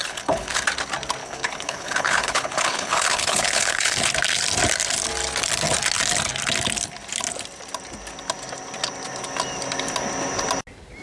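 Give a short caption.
Twin-shaft shredder chewing up plastic toy vehicles: dense cracking and crunching of plastic breaking between the slow-turning cutter discs. The crunching fades and stops briefly.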